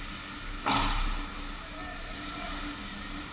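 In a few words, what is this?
hockey impact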